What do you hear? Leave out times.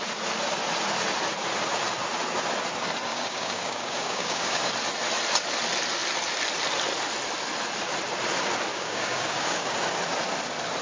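Three-rail electric toy trains running on a model railroad: a steady whirring rattle of motors and wheels on the metal track, with a couple of sharp clicks.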